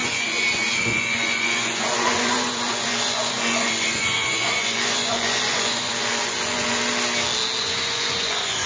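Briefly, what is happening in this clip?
Bosch GWS 060 angle grinder running a wire cup brush against rusty steel angle iron to strip the surface rust: a steady motor whine with the scrubbing of the wires.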